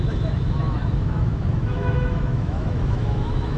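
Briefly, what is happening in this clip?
City street ambience: a steady rumble of traffic and motorbikes, with people talking and occasional short horn toots.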